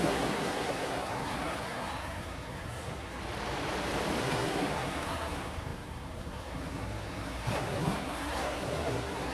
淡水海關碼頭, New Taipei City - Sound wave
At the quayside, Sound wave, The sound of the river
Zoom H2n MS+XY
Tamsui District, New Taipei City, Taiwan, 24 August